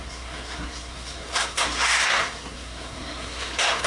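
A wooden pallet-board panel being handled and lifted: a couple of light knocks, then a brief scrape about two seconds in, and another knock near the end.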